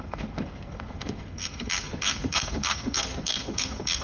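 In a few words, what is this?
ratchet wrench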